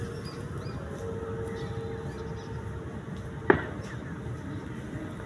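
Steady outdoor background noise, mostly a low rumble, with a faint steady hum for a couple of seconds and a single sharp click about three and a half seconds in.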